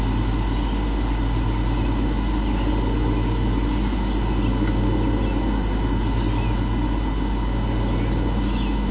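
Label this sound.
hum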